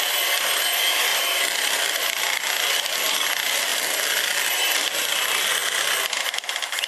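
Electric hand mixer running steadily with a high motor whine, its beaters mashing potatoes in a metal pot. A few sharp knocks come about five and a half to six and a half seconds in.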